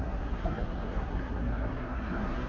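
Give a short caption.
Steady road traffic noise from cars and buses passing on a busy road, with a deep rumble under it.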